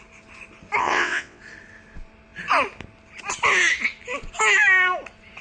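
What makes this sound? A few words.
baby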